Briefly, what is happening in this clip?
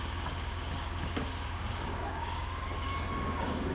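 An engine idling steadily, with cattle mooing several times over it, each call rising and falling in pitch.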